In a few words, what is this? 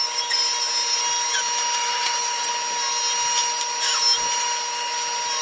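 table saw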